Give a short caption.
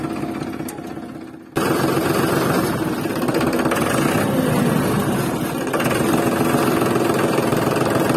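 Tractor engine running steadily with a rapid chugging beat.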